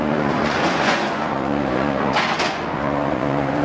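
An engine idling steadily, with sharp metal clanks from the trailer's tie-down hardware as a car is fastened onto it: one about a second in and two close together around the middle.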